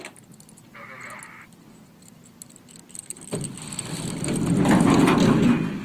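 Schweizer SGS 2-33 glider starting its winch-launch ground roll on grass: a rattling rumble of the wheel and airframe that starts suddenly about three seconds in, grows louder and fades as the glider accelerates away. A few light clicks and a brief hiss come before it.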